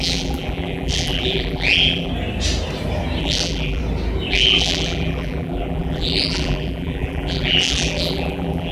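Cockatiels chirping: short calls repeated every second or so, the loudest about one and a half and four and a half seconds in, over a steady low background hum.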